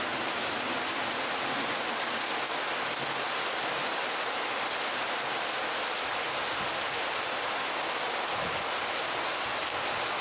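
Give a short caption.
Heavy rain falling steadily, an even hiss of the downpour with scattered sharp taps of single drops landing close by.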